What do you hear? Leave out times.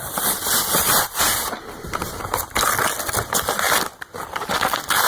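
A trading-card blister pack being torn open by hand: plastic blister and cardboard backing crinkling, crackling and tearing.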